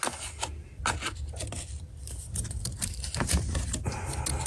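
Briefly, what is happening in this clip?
Pliers clicking and scraping on the plastic insulator of a glow plug connector as it is broken away to expose the wire, with scattered sharp clicks and handling noise.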